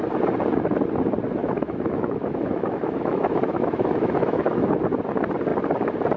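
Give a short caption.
Arno Silence Force table fan running at its lowest speed: a steady rush of air, with the airflow blowing onto the microphone.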